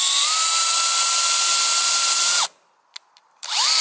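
Power drill boring holes through a pressure-treated wooden wall plate for concrete anchor bolts. Its whine runs at a steady pitch, steps up slightly about half a second in, and stops about two and a half seconds in. A second short burst starts near the end, the whine rising as it spins up.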